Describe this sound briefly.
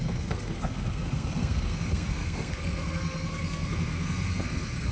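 Pickup truck with a snow plow running while pushing snow.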